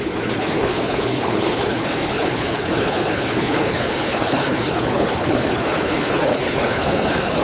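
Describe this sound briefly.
Siemens Vectron electric locomotive moving slowly at the head of a passenger train, its running noise of cooling blowers and traction equipment growing steadily louder as it draws near and comes alongside.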